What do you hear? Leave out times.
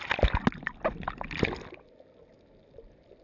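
Breaking surf and whitewater splashing and sloshing over an action camera mounted on a surfboard, in irregular bursts with crackling water on the housing. Deeper, muffled surges come as the camera is swamped by foam.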